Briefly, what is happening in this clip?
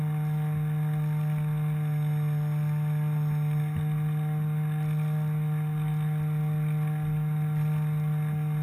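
The motor of a modified RC Atlantic tug boat running under way at a steady pitch.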